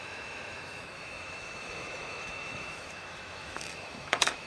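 Hot air rework station's handpiece blowing steadily, a hiss of air with a thin steady whine, while it heats the glued edge of a touch screen to soften the adhesive. A few light clicks near the end.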